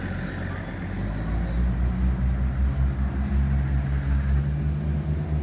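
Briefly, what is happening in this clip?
Taiwan Railways DR3000 diesel multiple unit pulling out of the station, its diesel engines running with a steady low drone.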